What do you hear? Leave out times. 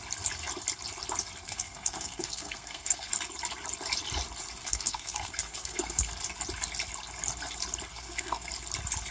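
Running water trickling and splashing steadily into a garden pond.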